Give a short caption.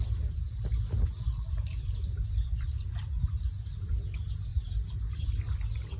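Rural outdoor ambience.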